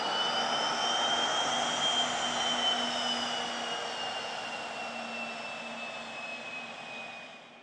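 Dornier 328JET's twin Pratt & Whitney PW306B turbofans whining at taxi power as the jet passes close by. The whine rises slightly in pitch and then falls away as the aircraft goes past. The level drops sharply near the end.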